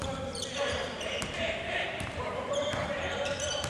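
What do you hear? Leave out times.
A basketball bouncing on a hardwood gym floor as it is dribbled, with voices calling out in an echoing gymnasium.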